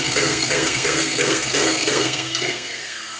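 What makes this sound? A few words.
hand mixer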